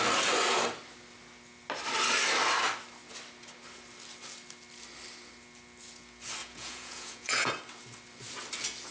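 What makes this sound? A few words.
wood scraper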